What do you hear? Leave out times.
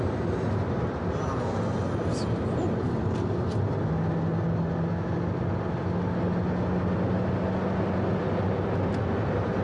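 Steady road and engine noise inside a moving car's cabin.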